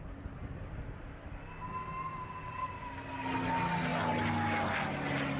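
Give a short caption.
P-51D Mustang flying past.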